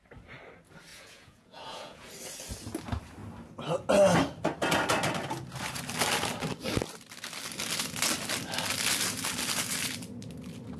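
A man coughing several times and breathing harshly, from the burn of a Carolina Reaper chili pepper in his mouth and throat.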